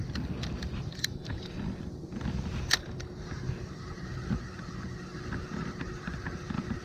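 Steady low wind rumble on the microphone while a spinning reel is cranked to retrieve the lure. A few sharp clicks come through, about a second in, near the middle and near the end.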